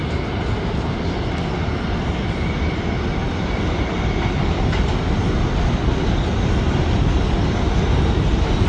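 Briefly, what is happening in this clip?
Kawasaki R188 subway train arriving: a low rumble with clickety-clack grows louder as it approaches.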